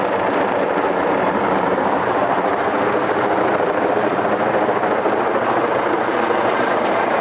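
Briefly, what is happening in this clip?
Eurocopter EC135 trauma helicopter flying low overhead: a loud, steady beat of the main rotor over the turbine engines, with several steady tones and no let-up in level.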